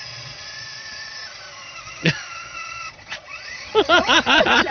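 Electric motor and gearbox of a child's battery-powered ride-on toy Lamborghini whining steadily as the car drives, with a sharp click a little past two seconds in. For the last second a child's voice is louder, in quick repeated rising and falling cries.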